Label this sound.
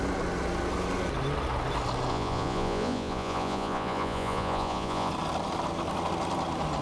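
snowmobile engine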